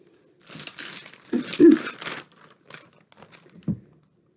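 Packaging crinkling loudly as a white mailer is handled and opened, then a few scattered lighter rustles and taps in the second half.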